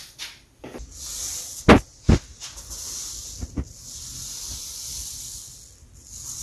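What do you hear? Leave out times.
Small foam paint roller rolled back and forth over a wet clear finish on a wooden table top, a soft hiss with each stroke.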